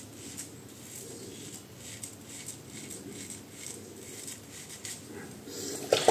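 Goodfellas Syntesi double-edge safety razor with a Kai blade scraping faintly through a three-week beard in short strokes, about two or three a second. Near the end, water starts running from the tap, much louder, as the razor is rinsed.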